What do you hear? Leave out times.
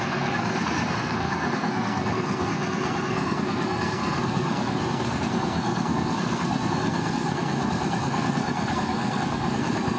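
Engine-driven mobile rice mill running steadily while milling rice: a loud, continuous mechanical drone that holds an even level throughout.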